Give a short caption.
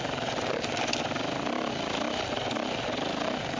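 Off-road enduro motorcycle engine running under way, heard from on the bike, its pitch rising and falling with the throttle as it rides the trail.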